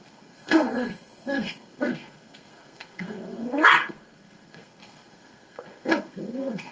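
Yorkshire terrier play-barking and growling while it chases and noses a basketball: a string of short, growly barks, with one louder bark that rises sharply in pitch about three and a half seconds in.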